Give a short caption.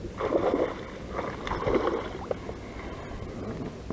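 Water lapping and sloshing against a small fishing boat's hull in three short swells, over a low steady background.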